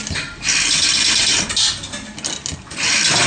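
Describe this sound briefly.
Rotary telephone dial wired into a GEC PAX exchange being dialled.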